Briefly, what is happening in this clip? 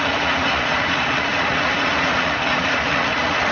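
Line-shaft-driven engine lathe turning a metal bar held in its chuck, the tool cutting steadily over a continuous clatter of gearing and running belts.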